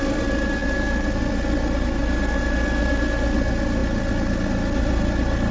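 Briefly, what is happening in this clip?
Steady drone of a survey aircraft's engine heard inside the cabin. It stays even throughout, with several steady tones over a broad rushing noise.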